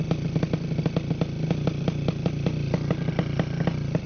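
Motorcycle with an exhaust modified to sound like a helicopter, running with a loud, even chopping beat of about six pulses a second.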